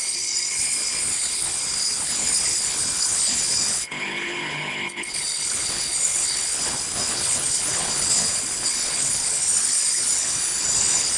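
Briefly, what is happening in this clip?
Electric grinder running with a steady whine, its spinning wheel grinding against the steel tang of an old meat cleaver.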